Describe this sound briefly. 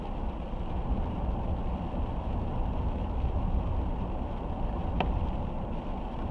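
Car driving on a wet road, heard from inside the cabin: a steady low rumble of road and tyre noise with a hiss from the rain.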